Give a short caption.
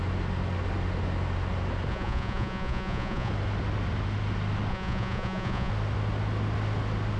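BMW R1200RT motorcycle's boxer-twin engine running on the move, with a steady rush of wind noise over it. The engine note changes a few times as the ride goes on.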